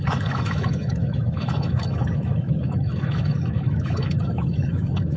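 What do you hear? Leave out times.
Steady low rumble of wind and lapping water.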